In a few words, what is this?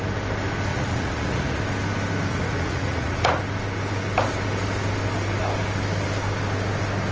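machine hum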